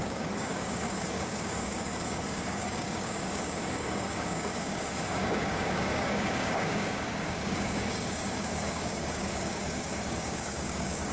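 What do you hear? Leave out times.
Band sawmill running steadily, its band blade cutting lengthwise through a teak log with a loud, continuous machine noise.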